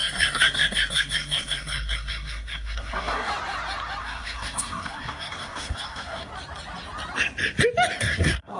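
Train passengers laughing, a quick run of laughs at first, then a mix of laughter and chatter, and another burst of laughs near the end. A low rumble runs underneath and cuts off shortly before the end.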